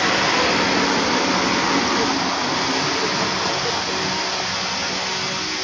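Steady outdoor background noise, an even hiss with a faint low hum and no distinct events.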